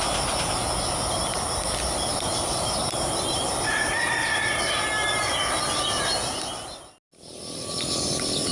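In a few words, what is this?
jet airliner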